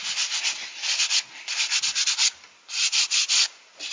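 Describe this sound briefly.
Charcoal scrubbed and scribbled across rough handmade paper in runs of quick back-and-forth strokes with short pauses between them.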